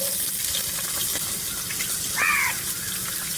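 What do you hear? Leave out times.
Chopped garlic and ginger frying in hot oil in a pan, a steady sizzle.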